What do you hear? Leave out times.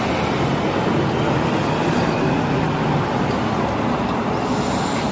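Steady road traffic noise from a busy street.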